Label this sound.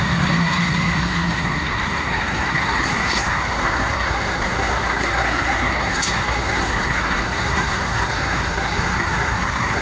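truck engine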